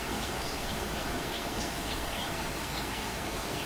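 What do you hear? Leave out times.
Small birds chirping now and then over a steady outdoor background hiss.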